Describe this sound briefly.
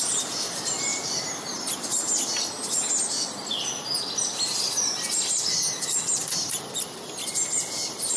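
Small songbirds chirping and singing, many short high calls overlapping over a soft steady hiss.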